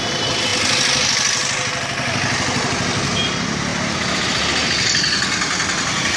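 Street traffic with motorcycles passing close by, their engines running over steady road noise; the sound swells twice as vehicles go past.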